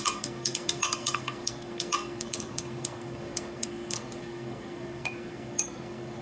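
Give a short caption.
Glassware clinking: a glass stirring rod and graduated cylinder tapping against each other and the rim of a glass beaker while the thick aloe vera gel and ethanol mix is scraped out. The light clinks ring briefly.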